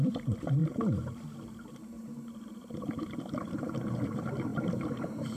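Underwater sound picked up by a diver's camera: scuba exhaust bubbles gurgling, loudest in a surge of bubbling about half a second to a second in, then a softer steady bubbling wash over a constant low hum.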